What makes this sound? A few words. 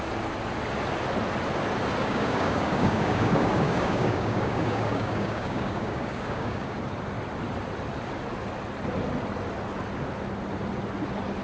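ocean waves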